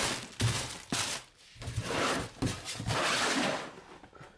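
Plastic air-cushion packaging and cardboard rustling and crinkling as the box is handled. It comes in several noisy bursts with a few knocks mixed in, and dies down in the last second.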